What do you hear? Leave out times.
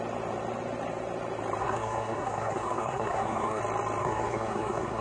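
Diesel engines of a JCB 3DX backhoe loader and a tractor running steadily, growing a little louder and easing off a few times as the backhoe digs and dumps mud.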